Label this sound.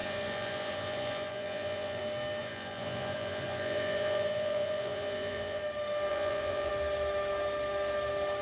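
CNC router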